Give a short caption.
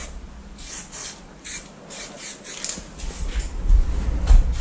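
Aerosol spray paint cans hissing as a wall is painted.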